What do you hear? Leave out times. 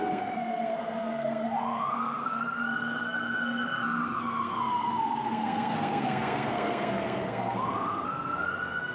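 Sirens of a fire department rescue ambulance and fire engine responding, mostly slow wails that rise quickly and fall away slowly.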